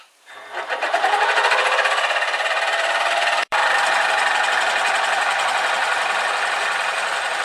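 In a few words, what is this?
drill press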